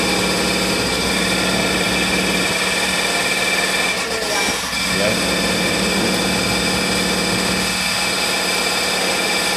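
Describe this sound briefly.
Roadworks machinery engine running steadily, a constant mechanical drone with a low hum that drops out briefly a few times.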